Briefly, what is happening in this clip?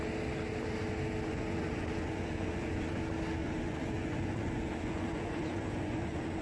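Steady mechanical hum made of two low tones over outdoor background noise.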